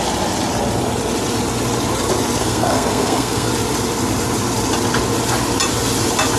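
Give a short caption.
Tilapia and shrimp frying in a pan: a steady sizzle.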